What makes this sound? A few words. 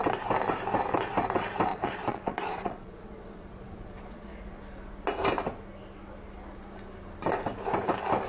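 spoon in pot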